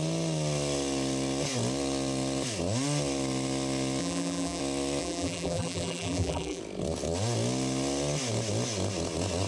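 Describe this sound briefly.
Chainsaw cutting into the base of a silver birch trunk, the engine revving high with its pitch dipping and recovering again and again as the chain bites.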